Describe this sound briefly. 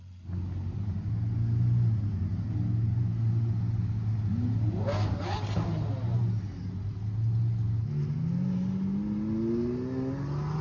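Lamborghini Aventador V12s on aftermarket exhausts accelerating away one after another.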